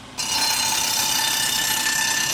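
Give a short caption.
Motor-driven grinding stone wheel grinding a steel blade: a harsh grinding hiss with a steady high whine. It cuts off and starts again several times as the blade is lifted and pressed back.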